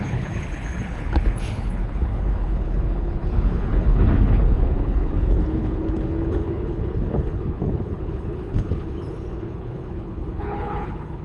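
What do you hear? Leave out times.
Street traffic rumble and road noise heard from a moving bicycle.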